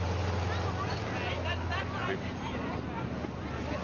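Monster truck's engine running with a steady low drone that fades a little past halfway through.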